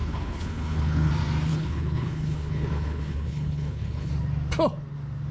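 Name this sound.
vehicle engine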